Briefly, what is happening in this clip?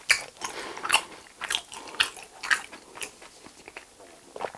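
Close-miked chewing and crunching of fried cheese snacks, with many sharp wet mouth clicks throughout.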